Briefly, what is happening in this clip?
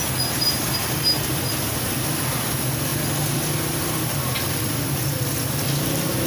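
Street-stall ambience: a steady low rumble of traffic and engines under the hiss of samosas deep-frying in a large karahi of oil.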